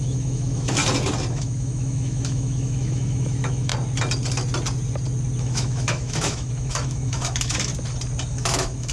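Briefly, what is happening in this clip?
Truck engine idling with a steady low hum, while scrap and trash are handled and loaded, giving many sharp clanks and knocks at irregular moments.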